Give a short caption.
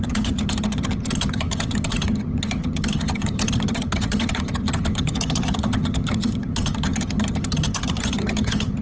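Razer Ornata V2 mecha-membrane keyboard being typed on fast and continuously: a dense stream of key clicks, broken by brief pauses now and then.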